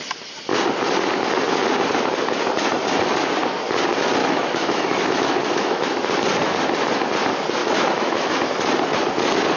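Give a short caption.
Aerial fireworks display.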